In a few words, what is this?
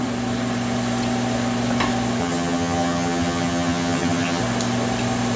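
kitchen appliance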